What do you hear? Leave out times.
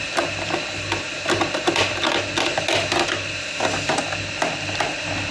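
A small screwdriver tightening screws into the back cover of a lamp base: irregular small clicks and scrapes of the tool and screws, over a faint steady hum.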